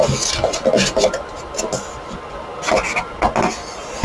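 Pages of a paperback colouring book being turned by hand: soft paper rubbing and sliding, with a few sharp flicks and pats of the pages, the loudest about three seconds in and again near the end.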